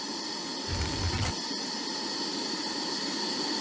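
A steady, hiss-like drone with faint held tones from the title sequence's soundtrack, with a brief low thump and click about a second in.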